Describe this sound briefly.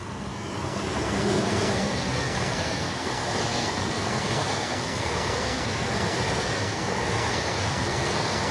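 Two trains pass in turn on an electrified main line.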